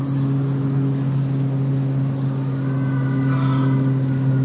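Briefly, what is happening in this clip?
Early-morning farm ambience: a steady high-pitched insect chorus.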